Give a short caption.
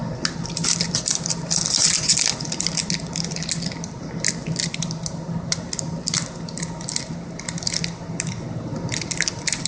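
Thin plastic membrane-keypad remote being handled and its buttons pressed.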